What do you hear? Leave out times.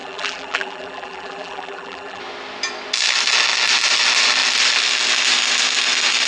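Stick welding with a 6013 rod on an AC arc welder at 105 amps: a few light taps.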